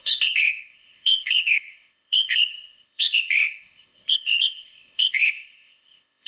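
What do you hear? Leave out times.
Sooty-headed bulbul (kutilang) calling.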